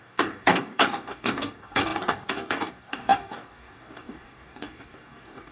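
Glass microwave turntable tray knocking and clicking as it is set down onto the roller ring in the oven cavity: a quick run of sharp knocks over the first three seconds or so, then a few fainter taps.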